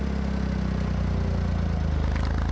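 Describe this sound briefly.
Tractor engine running steadily under load as it pulls a chain on a rotted wooden utility pole.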